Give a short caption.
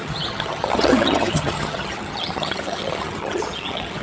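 Shallow river water running and lapping around a wading angler, an irregular wash of water noise with a few small clicks and knocks.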